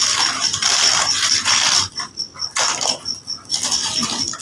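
Paper wrapper on a chicken shawarma roll crinkling and tearing in irregular rustles as it is peeled back by hand.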